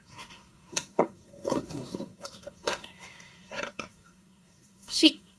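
Irregular clicks, knocks and scrapes of a graphics card's plastic cooler being handled and pressed against the card, as it is lined up with the screw holes.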